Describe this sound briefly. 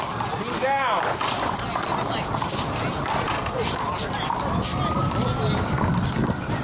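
Overlapping voices of players and spectators calling out and chattering, with occasional sharp knocks of a ball struck by a solid paddle during a rally.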